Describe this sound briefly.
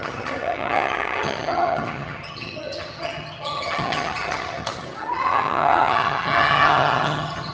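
Live basketball game sound in a large gym: a basketball bouncing on the hardwood court, with indistinct voices from players and crowd carrying through the hall.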